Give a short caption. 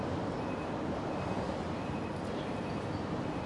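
Steady low outdoor background rumble.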